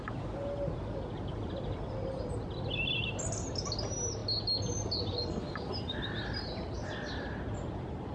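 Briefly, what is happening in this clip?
European robin singing: two phrases of high, thin, quickly changing notes.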